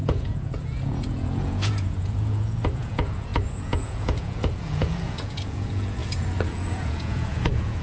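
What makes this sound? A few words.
cleaver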